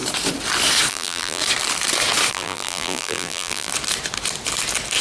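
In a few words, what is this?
card pack wrapper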